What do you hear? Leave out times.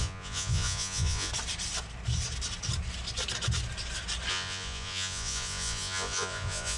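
Paper towel wet with rubbing alcohol scrubbing leftover battery adhesive off the inside of a MacBook Pro's battery bay, in faint, irregular rubbing strokes.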